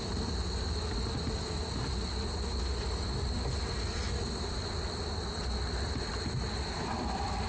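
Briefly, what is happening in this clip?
Russian honey bees buzzing around an opened hive during a honey harvest, a steady low drone, over a thin steady high trill.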